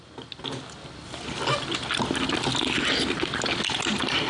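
Close-miked wet eating sounds: chewing and lip-smacking of sauce-coated seafood eaten with the fingers, a dense run of small clicks and smacks that builds up about one and a half seconds in.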